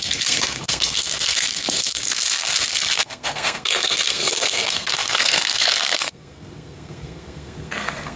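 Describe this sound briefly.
Packaging crinkling and rustling as wrapped items are handled and dropped into a glass cup and clear plastic bins, with light taps and clicks of items and containers. It comes in several separate stretches with abrupt breaks between them.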